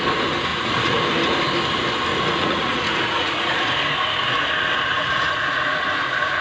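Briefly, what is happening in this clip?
Homemade line-boring machine running steadily: its motor and gear drive turn the boring bar in a backhoe boom pivot, a continuous mechanical whine with several steady tones over a gritty rattle.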